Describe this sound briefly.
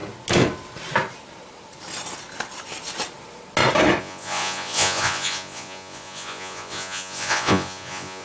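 Irregular sharp knocks and scrapes as a French billhook cuts into a raw, partly frozen whole chicken on a plastic cutting board, with the bird being handled and turned between strokes.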